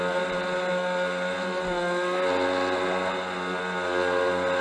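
A small RC boat's motor running steadily, heard from on board, with a brief dip and wobble in its pitch about two seconds in.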